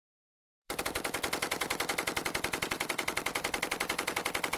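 M249 SAW light machine gun firing one long, sustained burst of rapid, evenly spaced shots, starting about a second in.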